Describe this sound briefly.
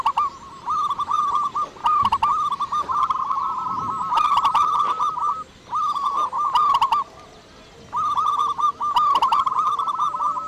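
Zebra dove (perkutut) cooing.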